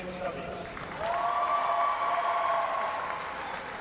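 Audience applauding in a large hall. About a second in, a steady two-pitched tone starts and holds for about two seconds over the clapping.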